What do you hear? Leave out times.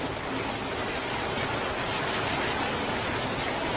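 Torrential rain falling steadily: a dense, even hiss of downpour with no single drops or thunder standing out.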